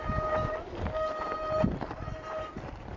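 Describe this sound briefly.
Mountain bike brakes squealing in five short spells while braking on a rocky downhill trail.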